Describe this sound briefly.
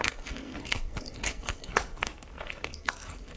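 Close-miked chewing and crunching of fried pakodas in green chutney, with many small irregular clicks and smacks of the mouth.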